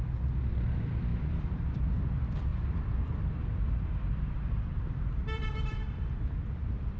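Steady low traffic rumble with one short vehicle horn toot about five and a half seconds in.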